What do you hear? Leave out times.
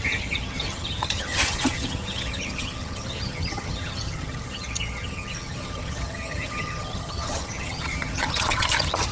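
Outdoor ambience with small birds chirping intermittently.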